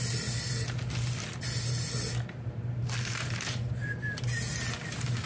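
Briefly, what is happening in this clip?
Aerosol spray-paint can of high-heat flat black coating worked through a trigger grip, hissing in a series of short bursts.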